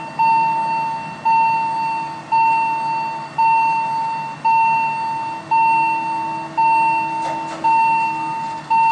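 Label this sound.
crossing bell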